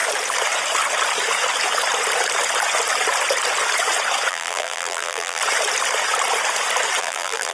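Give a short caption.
Steady, unchanging sound of flowing, trickling stream water.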